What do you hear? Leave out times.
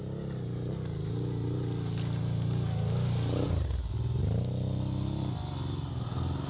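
Enduro motorcycle engines on a dirt trail.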